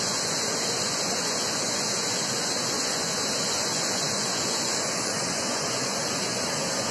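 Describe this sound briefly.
Swollen, muddy river in flood pouring over a dam's spillway weir and churning below it: a loud, steady rush of water.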